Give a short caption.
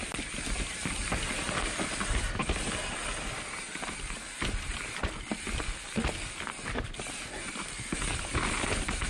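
Mountain bike riding down a dirt trail: a steady rush of tyre and riding noise with frequent knocks and rattles from the bike over rough ground.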